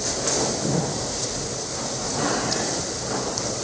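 Shuffling and rustling of a small congregation sitting down in wooden pews, with a few faint knocks and creaks.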